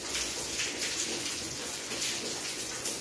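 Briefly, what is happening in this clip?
Heavy rain falling steadily on a wet concrete yard, a dense patter of countless drops.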